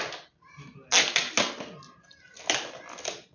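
Scissors cutting and ripping through a cardboard-and-plastic parcel wrapping, in three rough crinkly bursts.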